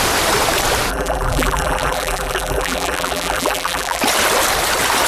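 Steady flowing water, like a stream, with a few short rising chirps over it from about one and a half seconds in.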